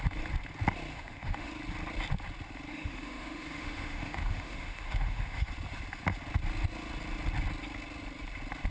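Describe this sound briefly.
Dirt bike engine running under constantly changing throttle as it rides a rough trail, rising and falling in pitch, with frequent knocks and rattles from the bike jolting over rocks and ruts.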